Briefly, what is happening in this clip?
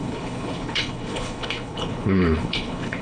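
Metal fork clinking and scraping against a ceramic dinner plate a few times during eating.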